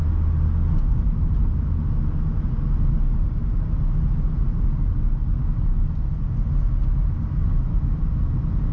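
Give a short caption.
Renault Trafic van on the move, a steady low rumble of engine and road noise.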